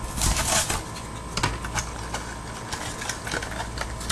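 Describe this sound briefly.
Stiff clear plastic blister packaging of a die-cast toy car being pried open and handled by hand: irregular crinkles and sharp clicks.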